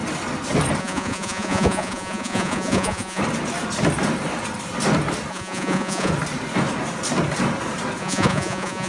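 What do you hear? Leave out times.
Mechanical punch presses stamping steel hinge parts: a steady machine din with many clanking knocks.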